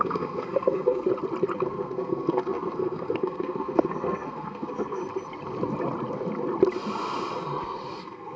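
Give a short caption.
Scuba diver breathing through a regulator underwater.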